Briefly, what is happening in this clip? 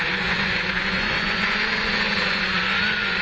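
F550 hexacopter's six electric motors and propellers droning steadily in flight, heard up close from a camera on the frame, with a high whine over the drone. The pitch shifts up and down slightly as the throttle changes.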